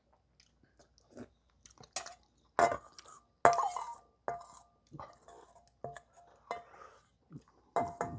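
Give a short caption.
Metal spoon scraping and clinking against a stainless steel bowl, the strikes leaving the bowl ringing briefly, as the last spoonfuls are scraped out, with chewing in between.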